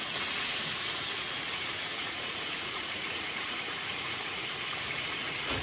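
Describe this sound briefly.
Beef chunks, just added to hot oil with onion, ginger-garlic paste and whole spices, sizzling steadily in a metal pot.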